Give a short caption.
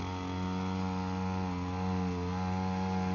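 A 2 hp two-stroke outboard motor of the whipper-snipper type, running and pushing a small dinghy.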